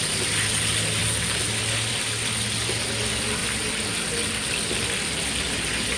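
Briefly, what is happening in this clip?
Rohu fish steaks shallow-frying in hot oil in a frying pan: a steady sizzle.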